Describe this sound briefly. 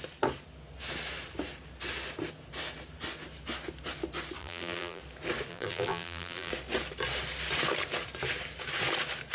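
Slime being squeezed and pressed by hand.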